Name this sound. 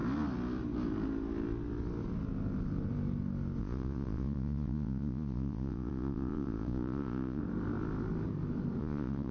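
motorcycle engine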